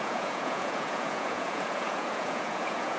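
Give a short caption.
Shallow, fast stream running steadily over rocks and riffles, an even rushing of water.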